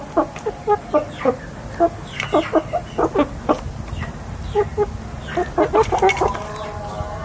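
Chickens clucking in many short calls, about two or three a second, with a longer drawn-out call around five and a half to six and a half seconds in. Sharp clicks of beaks pecking at a metal feed bowl come with the clucks around five and a half seconds in.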